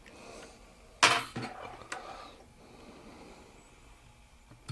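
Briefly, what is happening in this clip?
Light clicks and clinks of small metal fly-tying tools, a whip-finisher and scissors, being handled at the vise, with one sharp clink.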